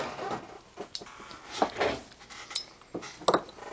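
Metal clinks and knocks, about seven spread over four seconds, as a steel machinist vise and tools are handled and set on a wooden bench.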